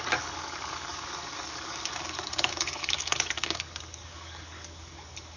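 Thick blended chili purée poured from a glass blender jar into a wok of hot oil and softened shallots, running and splashing in, with a run of sharp clicks through the middle and a steady low hum beneath.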